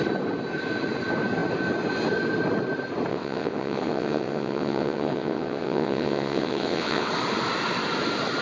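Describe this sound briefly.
Boeing 767-300 jet engines running loud and steady on the runway.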